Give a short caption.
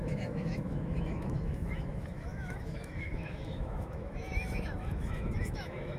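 Low, steady rumble of distant F/A-18 Hornet jets in flight, with faint voices of people in the background.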